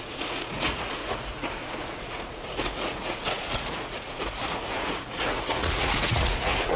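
Irregular footsteps scuffing on the ground, heaviest about five to six seconds in.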